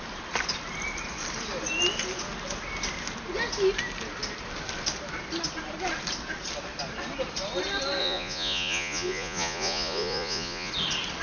Parque de Castelar, Badajoz, Spain - Garden Birds - Garden Birds
Birds, ducks, traffic and people. Recorded with a set of primo 172 omni capsules in AB stereo configuration into a SD mixpre6.
14 January 2018, 17:07